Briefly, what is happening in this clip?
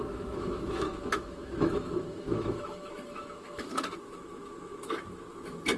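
Tram running and braking to a stop, heard from inside the driver's cab.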